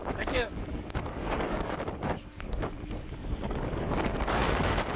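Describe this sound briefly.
Wind buffeting the camera's microphone during a chairlift ride in a snowstorm, a dense low rumble throughout.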